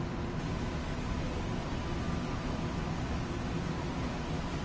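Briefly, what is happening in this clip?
Steady low rumble of a ferry's engines and onboard machinery, heard from inside the ship, with a faint constant hum running through it.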